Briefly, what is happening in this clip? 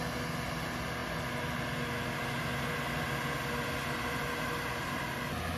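A Claas Jaguar forage harvester and a tractor running together while the harvester chops maize for silage: a steady, loud engine drone with a low hum.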